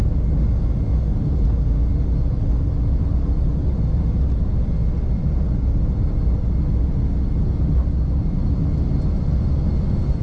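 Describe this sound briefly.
Embraer 195's twin GE CF34-10E turbofan engines at high thrust on takeoff and climb-out, heard inside the cabin.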